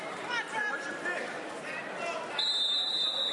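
Spectators' voices and shouts fill a gymnasium. About two and a half seconds in, a steady high whistle sounds for about a second, a referee's whistle stopping the wrestling.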